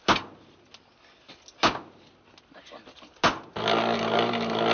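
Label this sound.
hammer and anvil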